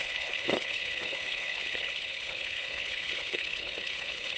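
Steady hiss from an old voice recording, with a few faint clicks and ticks scattered through it.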